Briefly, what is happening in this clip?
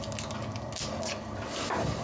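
Soft squishing and crinkling as raw sausage meat and rolled baking paper are pressed down the filling tube of a sausage stuffer with a wooden spoon handle, forcing the last filling into the casing.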